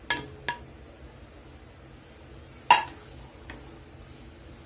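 A ceramic plate and a wooden spatula knocking against a steel kadhai as ground dry coconut is tipped in and stirred: a few sharp clinks, the loudest about three seconds in.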